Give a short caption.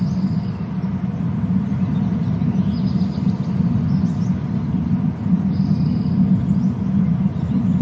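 Steady low rumble outdoors.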